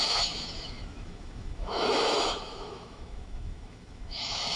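A person breathing slowly and faintly through the nose: three soft breaths about two seconds apart.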